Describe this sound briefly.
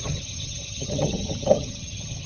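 A hooked bass being fought and reeled in to a bass boat.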